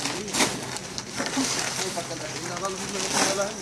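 Men's voices talking in the background, with a few sharp thumps as heavy sacks are handled and set down during hand-loading of a flatbed trailer.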